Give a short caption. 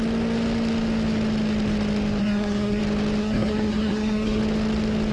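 Engine of a 2008 Honda CBR1000RR inline-four sportbike running at a steady cruise with wind rush over the microphone.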